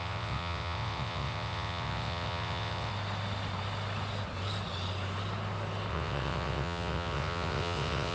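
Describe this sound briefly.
Diesel engine of a tracked earthmover running steadily.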